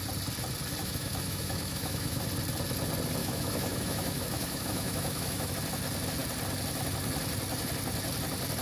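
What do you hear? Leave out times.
Small metal lathe running.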